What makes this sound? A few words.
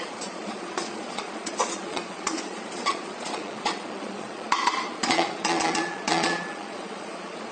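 spatula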